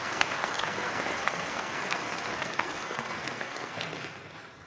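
Large audience applauding, the clapping fading away near the end.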